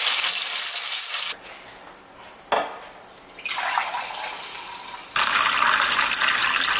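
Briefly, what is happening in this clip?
Kitchen tap water running and splashing into a bowl of rice as it is rinsed, in two long spells. In between, cloudy rice-washing water is poured into a glass measuring jug.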